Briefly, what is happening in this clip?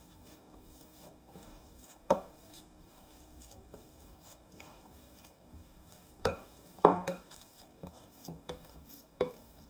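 Plastic potato masher mashing boiled potatoes in a glass bowl, knocking against the bottom of the bowl at irregular intervals.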